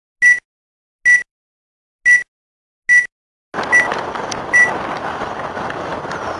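Film-leader countdown beeps: six short, identical single-pitch beeps about once a second. About four seconds in, steady outdoor roadside noise with wind on the microphone comes in under the last two beeps.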